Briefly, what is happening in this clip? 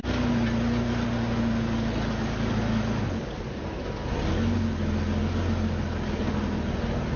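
Engine of an open-sided tour tram running steadily as it drives along.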